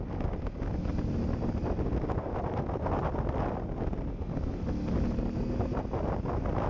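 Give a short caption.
Steady wind buffeting on a helmet-mounted camera at riding speed.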